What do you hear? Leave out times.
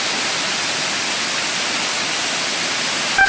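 Shrimp sizzling on a wire grill net over charcoal: a steady, even hiss.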